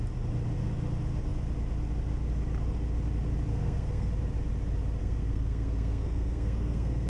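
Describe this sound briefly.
MAN 18.350 bus's diesel engine and road noise heard from inside the cabin on the move, a loud steady low drone.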